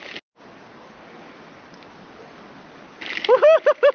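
Steady, even rush of flowing river water, broken by a brief dropout about half a second in.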